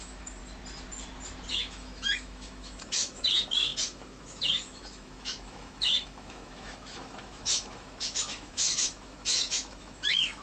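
Small caged animals chirping and squeaking: irregular short, high-pitched calls, some sliding down in pitch, often in quick clusters of two or three.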